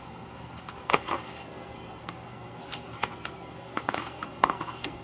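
Pages of a printed photobook being turned by hand: a few short paper rustles and flips, the loudest about a second in, over a faint steady hum.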